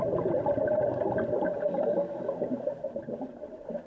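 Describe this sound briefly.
Underwater noise in a swimming pool: scuba regulator bubbles and water moving past the camera, a continuous rushing hiss that drops away briefly a few times.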